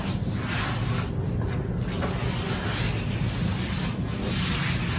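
Cloth duster rubbing across a chalkboard in repeated wiping strokes.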